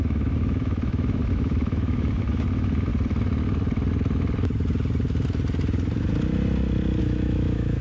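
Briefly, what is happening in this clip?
Off-road vehicle engine running under way, its pitch stepping up and down several times with throttle and gear changes.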